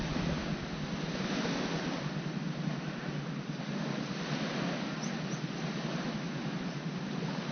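Small waves washing onto a sandy beach: a steady hiss of surf that swells a little about one and a half seconds in and eases off again.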